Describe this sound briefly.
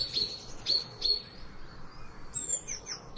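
Several songbirds singing at once: overlapping phrases of quick repeated high notes and short trills, one after another with brief gaps.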